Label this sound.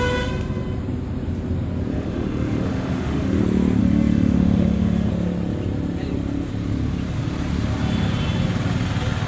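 road traffic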